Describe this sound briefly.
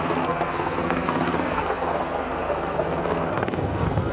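Loud, steady engine drone under heavy rushing noise.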